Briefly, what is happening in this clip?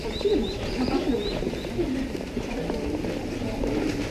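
Murmur of people talking, with birds calling over it.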